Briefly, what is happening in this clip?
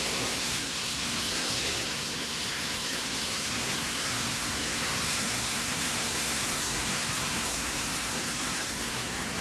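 Steady rolling and whirring of several model trains running on a layout's track, a continuous hiss-like rattle of small wheels on rails and small motors.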